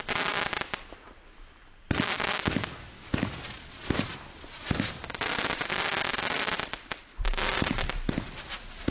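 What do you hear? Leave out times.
Winda Spider Bot 30-shot consumer firework cake firing: shot after shot lifting off and bursting in the air.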